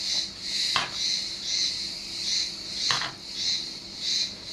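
A metal spoon scooping moist rice filling into a hollowed zucchini, with two light knocks of the spoon. Under it runs a steady, high-pitched insect chirping that pulses about once every two-thirds of a second.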